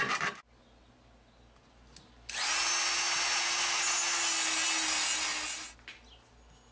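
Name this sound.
rotary tool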